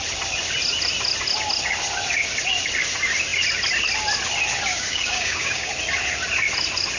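Birds chirping and calling, with a short high trill of about five quick pulses that repeats about every three seconds.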